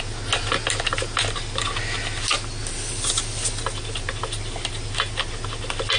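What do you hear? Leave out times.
Scattered light clicks and taps of hands handling a mini stepper's steel frame and fittings.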